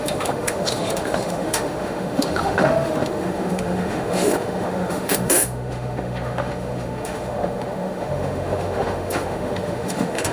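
Wet slurping of soup-soaked rice noodles, with smacking mouth clicks throughout and several louder slurps, the loudest a little before the middle.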